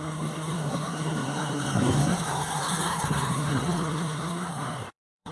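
A small engine running steadily, growing louder through the middle and easing off again, then cut off abruptly near the end.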